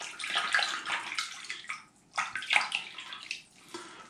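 Tap water running into a bathroom sink as a razor is rinsed under it, in two spells of about two seconds each with a short break between.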